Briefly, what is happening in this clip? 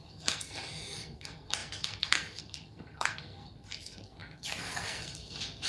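Kool-Aid Jammers foil drink pouches crackling and crinkling as they are squeezed and sucked dry through their straws.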